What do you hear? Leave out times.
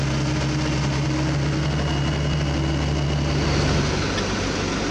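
Diesel engine of a Sany SY75 mini excavator running steadily as it digs and loads.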